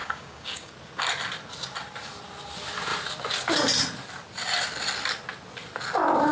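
A bangle scraping and clinking on a bare concrete floor as a kitten paws and pushes it, in about five short bursts, the loudest about three and a half seconds in.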